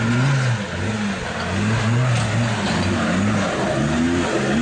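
Off-road 4x4's engine revving in repeated short blips, its pitch rising and falling about twice a second, as it pulls the vehicle up over rocks.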